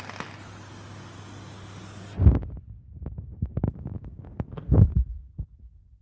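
Steady hiss of a vigorous reaction in a test tube throwing off dense white fumes, cutting off suddenly about two seconds in. After it come a series of low knocks and bumps as glassware is handled at a test-tube rack.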